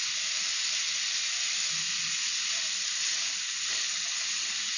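Shredded cabbage, carrot, beans and onion sizzling steadily in hot oil in a frying pan as they are stir-fried with a wooden spatula.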